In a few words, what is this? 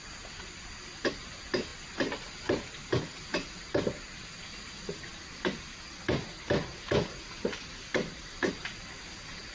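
wood chopping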